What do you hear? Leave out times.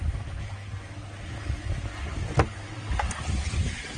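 Wind buffeting the microphone in an uneven low rumble, over the faint splashing of a garden koi pond's waterfall, with a few light clicks.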